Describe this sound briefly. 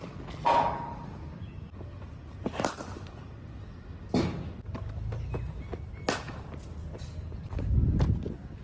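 A cricket bat striking a hard leather cricket ball.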